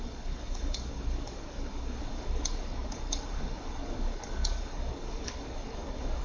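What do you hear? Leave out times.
About ten irregular, sharp clicks.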